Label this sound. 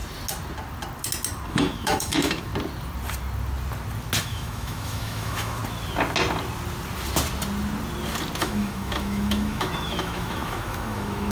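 torque wrench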